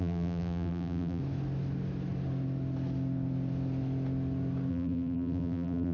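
Sea-Doo jet ski engine running steadily under load, with water rushing past the hull; the ski is heavy with water inside and slow to get back up on the plane.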